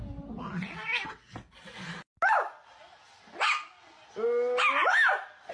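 Pet animal cries: two short sharp calls that bend in pitch, about a second apart, then a longer rising call near the end.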